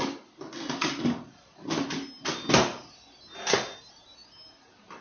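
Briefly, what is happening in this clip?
Stainless-steel lid of an Instant Pot electric pressure cooker being set on the pot and twisted to lock, with its steam release turned to sealing: a run of clatters, scrapes and clicks.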